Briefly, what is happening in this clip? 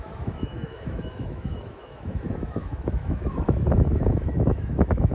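Wind buffeting the microphone.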